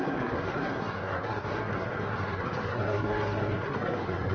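A vehicle driving across rough pasture: the engine running under a steady rumble, with the rattle and clatter of the body over the ground.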